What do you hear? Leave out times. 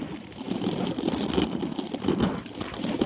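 Wind buffeting the microphone of a handlebar-mounted camera, mixed with the rumble and rattle of a mountain bike rolling on a dirt road.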